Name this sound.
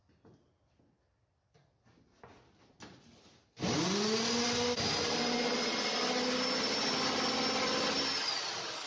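drill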